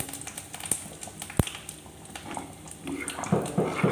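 Thick greens-and-lentil kootu crackling and bubbling lightly in an aluminium pressure-cooker pan, with one sharp click about one and a half seconds in. From about three seconds in, a steel ladle stirs it in quick, wet strokes, about four a second.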